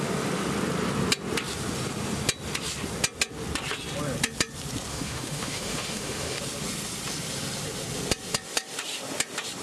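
Flat metal spatula scraping and clacking on a large iron tawa as grated egg and masala gravy are mixed, over a steady frying sizzle. The sharp strikes come in clusters, several between about one and five seconds in and more near the end.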